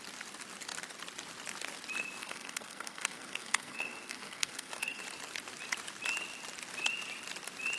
Lunsford Corner, pond, Arkansas, USA - Spring Peepers (frogs) at Lunsford Pond
Recorded at 2 am at Lunsford Corner pond, near Lake Maumelle, central Arkansas, USA. Rain falling. The pond is about 10 feet from the microphones, which were mounted on a tree and left to record overnight. Excerpt from 14 hour recording. Microphones: Lom MikroUsi pair. Recorder: Sony A10.
23 February 2020, 02:00